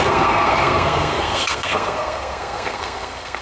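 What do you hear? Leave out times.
Vehicle noise.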